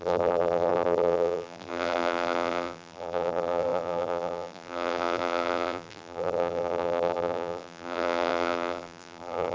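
A man breathing slowly and deeply, about six long breath sounds of a second or so each with short pauses between: controlled recovery breathing after exercise.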